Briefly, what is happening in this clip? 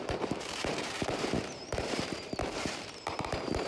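Fireworks display: a rapid, continuous string of bangs and crackles from aerial shells bursting.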